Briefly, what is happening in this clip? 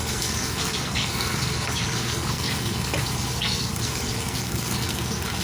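Mixed fried rice sizzling steadily in a hot pan, with scattered small crackles, over a steady low hum.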